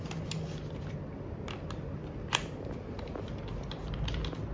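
Keyless chuck of a Bosch GSR 120-LI cordless drill being twisted by hand to clamp a bit holder, with scattered light clicks and one sharper click about halfway through.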